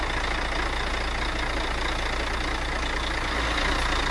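Volvo FH truck's diesel engine idling steadily.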